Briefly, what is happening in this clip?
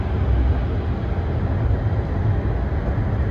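Train running: a steady, low rumble of the moving train.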